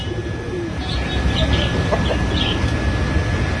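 Market ambience: a steady low rumble of traffic with a few faint, short bird calls from the caged birds and poultry around the middle.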